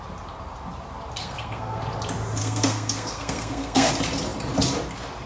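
Water running from a kitchen tap into a sink, with a few light knocks of kitchenware.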